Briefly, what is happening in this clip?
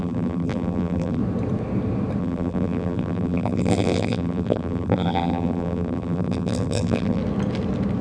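A person drinking water from a glass: swallows and small mouth and glass clicks come now and then, with a couple of louder gulps, over a steady room hum.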